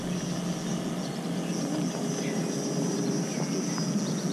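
Insects droning steadily on one high pitch, with a few faint ticks now and then.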